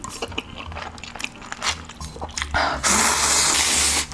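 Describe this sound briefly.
Close-up eating sounds.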